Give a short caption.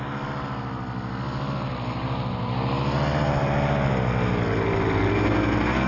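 Paramotor engine and propeller running on the ground, its pitch wavering up and down.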